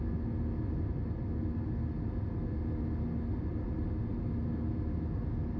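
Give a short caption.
Airbus A320 cabin noise in the climb after takeoff, heard inside the cabin beside the wing: a steady drone of jet engines and airflow, with a deep rumble under a few held tones.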